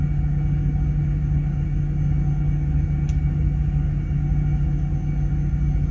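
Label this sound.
lock pick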